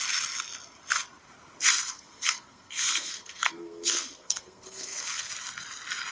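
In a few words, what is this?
slime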